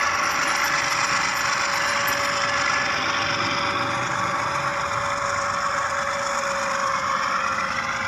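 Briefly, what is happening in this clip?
A ScaleTrains HO-scale model of the CSXT #3194 diesel locomotive running on the layout, its onboard sound playing a steady diesel engine drone. A whine in the drone slowly rises and falls in pitch.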